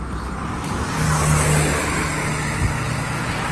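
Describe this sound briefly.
Road traffic.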